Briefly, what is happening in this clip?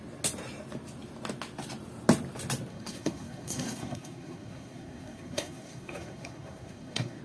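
Scattered sharp clicks, taps and short rustles of small hard objects being handled, at irregular intervals.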